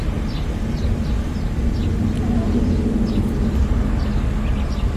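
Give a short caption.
Outdoor close-up recording: a steady low rumble of wind on the microphone, with small scattered clicks from a baby monkey chewing leafy stems right by the phone.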